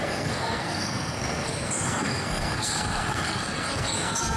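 Basketball game sounds on a hardwood court: a ball bouncing as it is dribbled, many short high sneaker squeaks, and players' voices, all echoing in a large hall.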